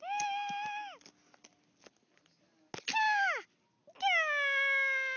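A child's voice letting out three drawn-out, high-pitched play-acting cries. Each is held steady and drops in pitch at its end, and the last is the longest, at about a second and a half.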